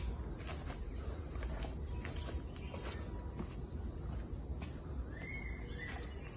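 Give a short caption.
Steady high-pitched drone of forest insects.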